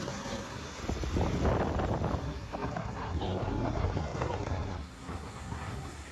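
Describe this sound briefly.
Riding on a motorcycle in city traffic: the engine and road noise run steadily under wind rushing over the phone's microphone.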